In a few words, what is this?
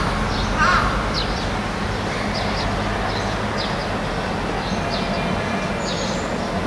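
animal call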